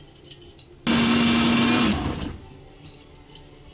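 Kitchen mixer grinder's motor run in one short burst of about a second, grinding boiled spinach to a purée in its steel jar: it starts suddenly with a steady hum and winds down over about half a second. A few faint clicks of the jar and lid being handled come before it.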